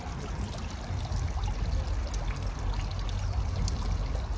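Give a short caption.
Steady trickling and splashing of water in a tiered stone fountain.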